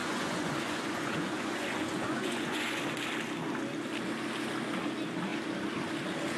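A boat's engine runs steadily with a low hum, under the wash of water against the hull and wind on the microphone. A few brief splashes rise out of the wash, about two and a half seconds in and again near the end.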